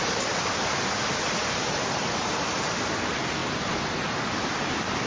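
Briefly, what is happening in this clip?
Sogi Falls, a broad waterfall in heavy flow with a great volume of water, rushing steadily.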